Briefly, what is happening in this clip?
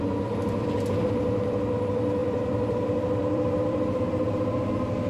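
Inside a MAN NL283 city bus on the move: the ZF automatic gearbox whines over the diesel engine's running.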